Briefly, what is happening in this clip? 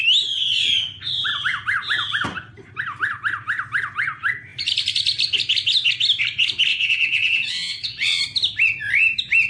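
Chinese hwamei (Garrulax canorus) singing an almost continuous run of fast, varied whistled phrases.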